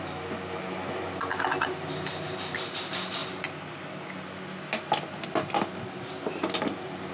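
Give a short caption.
Small glass jars with metal screw lids, a steel spoon and a small steel bowl, and dry pet treats being handled: scattered light clicks and clinks.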